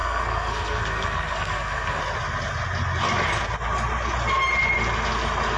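Bucyrus dragline excavator's engine running steadily as the bucket is dragged in and hoisted. A single sharp metallic clank comes about three seconds in, and a brief high squeal follows about a second later.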